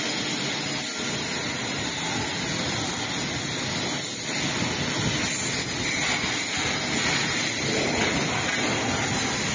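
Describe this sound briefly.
Steady, even machine noise from a CNC press brake running while sheet-steel cupboard panels are bent, with no distinct knocks.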